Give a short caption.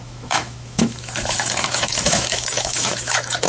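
A dog eating at a plastic bowl.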